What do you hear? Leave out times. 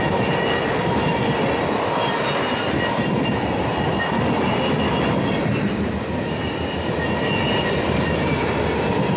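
Freight train tank cars rolling past at speed: a loud, steady rumble of steel wheels on rail, with high ringing tones from the wheels that come and go throughout.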